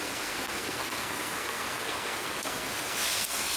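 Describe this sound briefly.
Fish curry sizzling and bubbling in a wok over a wood fire, a steady hiss.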